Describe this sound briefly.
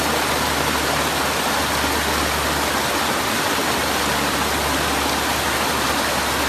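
Steady rush of water from a stream cascading over rocks.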